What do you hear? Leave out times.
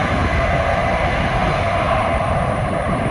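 Airbus A320 jet engines at takeoff thrust as the airliner climbs away: a steady rushing rumble with no break.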